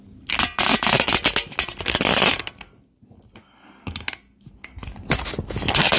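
Handling noise from a phone recording itself: fingers rubbing and scraping over the phone and its microphone as it is picked up and tilted, in two long scratchy bursts with a few shorter ones between.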